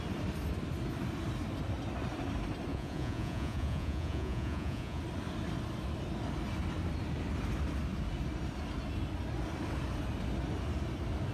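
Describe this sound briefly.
Freight train of enclosed autorack cars rolling past close by at speed: a loud, steady rush of steel wheels on rail and rattling car bodies that holds on without a break.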